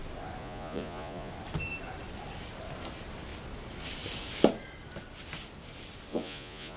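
Hands pressing and smoothing a sheet of EVA foam onto glued cardboard milk cartons. Soft rubbing and rustling with a few light knocks, the sharpest a little under four and a half seconds in.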